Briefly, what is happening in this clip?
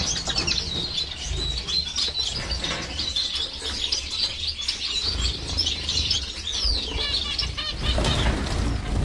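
A room of caged finches, zebra finches among them, chirping and calling without pause, many short high calls overlapping into a steady chatter.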